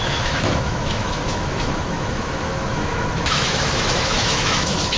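Steady background rumble with a few light clicks of a wire-mesh strainer against the pot. About three and a half seconds in, a wet hiss starts as freshly boiled, dripping rice is tipped from the strainer into the aluminium biryani pot: the final layer of full-boiled rice for dum biryani.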